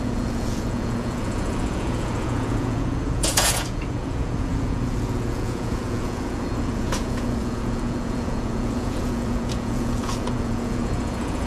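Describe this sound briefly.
Steady low hum of commercial kitchen equipment such as a conveyor pizza oven's fans, with a few short clanks of metal utensils now and then.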